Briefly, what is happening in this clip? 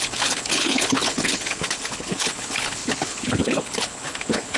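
Metal chain clinking and rattling in irregular handfuls as double-row roller timing chains are handled and fitted around their sprockets on a Jaguar 2.4-litre engine's timing assembly.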